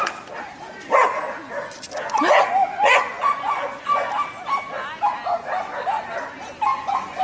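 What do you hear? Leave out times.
A dog barking and yipping over and over in short calls.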